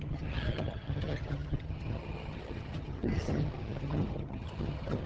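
Wind buffeting the microphone over water lapping against a small fishing boat's hull, with a few light knocks.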